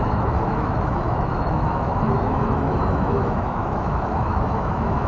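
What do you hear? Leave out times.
Onboard sound of a Tamiya Toyota Land Cruiser 40 radio-controlled car driving over tiled pavement: a steady noise from its electric drivetrain and wheels, mixed with city traffic.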